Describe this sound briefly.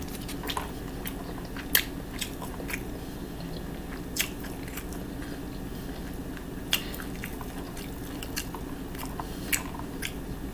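Close-up eating sounds: chewing, with scattered sharp clicks and taps of a fork in a plastic bowl, over a steady low hum.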